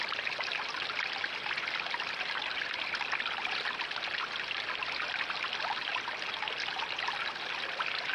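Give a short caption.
Garden pond water feature running: water spilling from a small upper basin into the pond and a bubbler fountain splashing, a steady trickling and splashing.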